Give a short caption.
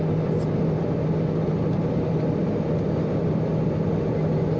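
Steady cabin noise of a jet airliner in flight, heard from a window seat: a constant rush of engine and airflow with an even low hum underneath, unchanging throughout.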